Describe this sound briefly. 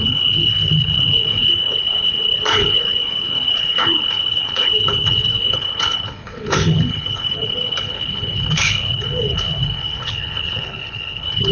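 A few scattered sharp metallic clicks and taps as a screwdriver works inside the crankcase opening of a motorbike engine being stripped, over a steady high-pitched whine and low background hum.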